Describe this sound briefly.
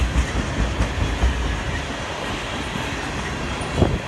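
Freight train cars (covered hoppers, gondolas and tank cars) rolling past close by.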